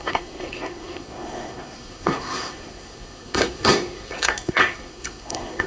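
Kitchen knife and chopsticks knocking against a wooden cutting board as they are handled and set down: a handful of sharp knocks, most of them in the second half.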